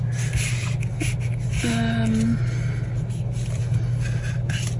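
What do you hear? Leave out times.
Paper rustling and crinkling as sticker-book pages are flipped and sticker sheets handled.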